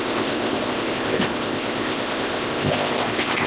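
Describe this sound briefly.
Steady rush of flowing creek water, an even hiss without change.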